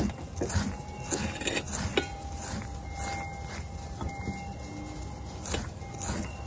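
Basting brush dabbing butter sauce onto a grilled corn cob: a string of irregular soft strokes and light knocks.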